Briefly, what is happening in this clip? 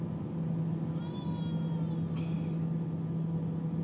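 Airbus A319 cabin noise heard over the wing-mounted jet engine during the landing approach: a steady engine drone and rushing air with a low hum.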